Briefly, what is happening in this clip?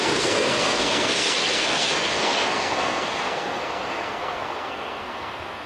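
Boeing 787-10 with Rolls-Royce Trent 1000 engines on landing approach, passing low overhead. A high engine whine sounds over the jet rush as it approaches.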